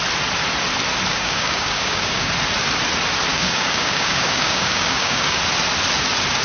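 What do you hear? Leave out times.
Steady rain hissing.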